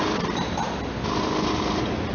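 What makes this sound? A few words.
frame-pulling machine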